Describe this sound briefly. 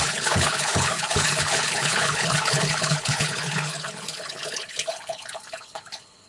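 Water pouring from a plastic jerrycan into a plastic drum.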